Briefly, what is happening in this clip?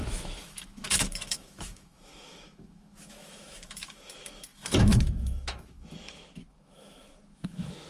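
Keys jangling and clicking.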